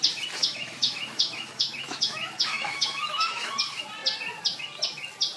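A bird calling: short, high chirping notes repeated evenly, about two or three a second.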